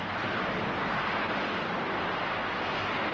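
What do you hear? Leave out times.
Hawker Siddeley Harrier's Rolls-Royce Pegasus jet engine, a loud, steady jet roar.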